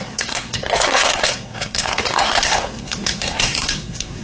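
Beads of a wooden Russian abacus (schoty) being flicked during counting: a run of sharp, irregular clacks, with two short stretches of rustling about a second and two and a half seconds in.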